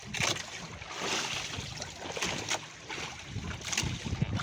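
Choppy sea water rushing and sloshing along an outrigger boat's bamboo floats, with several sharp slaps as waves hit the floats and throw up spray. Wind buffets the microphone.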